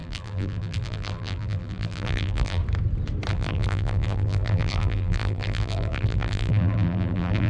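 Wood fire under a large cooking pot, crackling with many sharp, irregular pops and cracks over a low steady rumble. The crackling drops away about six and a half seconds in.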